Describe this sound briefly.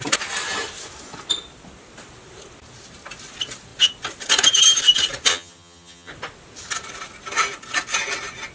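Rusty pressed-steel toy truck chassis parts being handled and laid down on a wooden bench: thin sheet metal clattering and scraping in four bursts.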